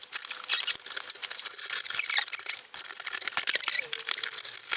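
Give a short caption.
Cardboard box being cut open and its flaps pulled back: a knife scraping through packing tape and cardboard, with rapid scratchy rustling and a few high squeaks as the flaps rub.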